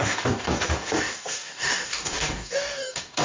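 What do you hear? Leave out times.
Toilet flushing.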